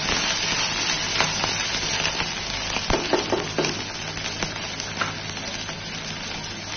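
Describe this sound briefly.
Onions, peanuts, green chillies and curry leaves sizzling in a little hot oil in a pan, with a wooden spatula stirring and scraping through them in scattered clicks.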